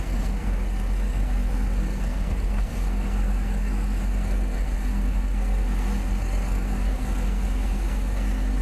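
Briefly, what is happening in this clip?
Steady engine hum and low road rumble of a vehicle driving along a road.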